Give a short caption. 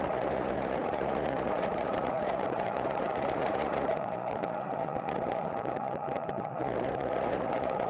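Small-block Chevy V8 of a dirt-track street stock race car running hard under racing load, heard from inside the cockpit.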